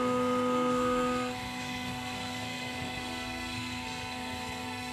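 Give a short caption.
Hydraulic press pump motor running with a steady, even-pitched hum.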